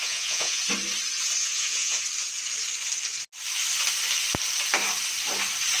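Sliced onions sizzling steadily in hot oil in a frying pan, with a few knocks and scrapes of a spatula against the pan as they are stirred.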